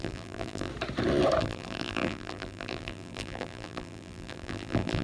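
Hands working at an action figure's cardboard box and plastic packaging: quiet, scattered clicks and crinkles, with a sharper click about two seconds in and a few more near the end.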